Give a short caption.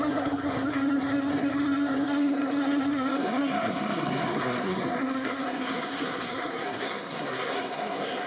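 Narrow-gauge steam train running past, its carriages rolling along the track with a continuous loud noise.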